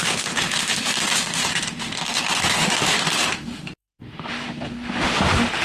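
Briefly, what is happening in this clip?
Paper towels and a plastic bag crinkling and rustling in three spells as marinated quail eggs are handled and patted dry.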